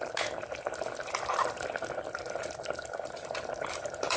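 Curry simmering in a stone pot, a faint steady bubbling, with a couple of light clicks, one near the start and one near the end.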